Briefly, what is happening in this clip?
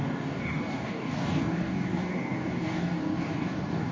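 Inside a moving city bus: the steady drone of the engine and drivetrain with road noise.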